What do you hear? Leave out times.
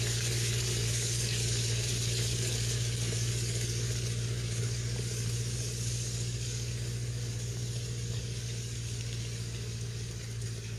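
A tractor engine runs steadily while pulling a Tonutti Raptor star-wheel hay rake.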